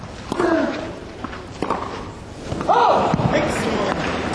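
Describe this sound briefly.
Tennis rally.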